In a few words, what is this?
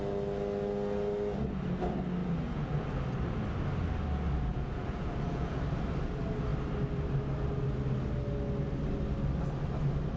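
car engine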